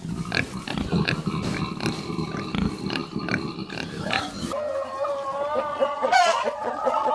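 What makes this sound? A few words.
farm animals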